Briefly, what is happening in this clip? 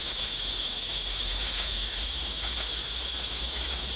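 Steady high-pitched insect chorus in tropical forest, droning without a break over the low rush of the river.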